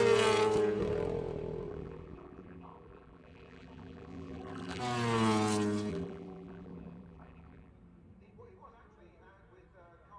Castle Donington, UK - British Motorcycle Grand Prix 2003 ... moto grandprix ...
British Motorcycle Grand Prix 2003 ... Qualifying part two ... 990s and two strokes ... one point mic to minidisk ...